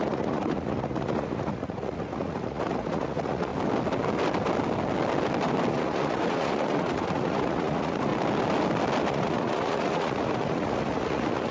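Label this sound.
wind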